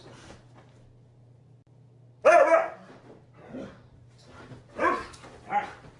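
Husky barking in short bursts. There are fainter calls at first, then three loud barks from about two seconds in.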